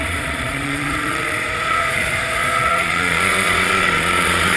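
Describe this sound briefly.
Snowmobile engine under way.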